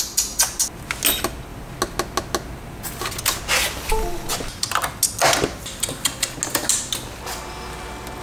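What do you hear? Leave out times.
Irregular small plastic clicks and knocks on a desk as USB flash drives are handled and plugged into a laptop.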